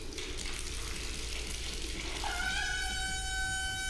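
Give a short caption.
Water running from a brass tap into a ceramic sink.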